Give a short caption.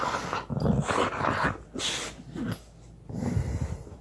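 A dog right at the microphone making short, breathy, low grumbling sounds in about four bursts.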